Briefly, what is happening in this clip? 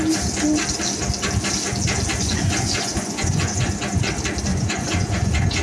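Food sizzling and crackling in hot oil in a frying pan, a steady dense crackle.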